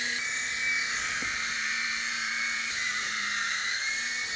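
Small remote-control toy helicopter hovering, its electric motor and spinning rotor blades giving a steady high whine. The pitch dips slightly about three seconds in, then climbs back.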